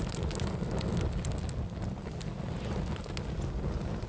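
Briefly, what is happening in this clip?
Steady low wind rumble buffeting the microphone, with faint scattered crackles and ticks over it.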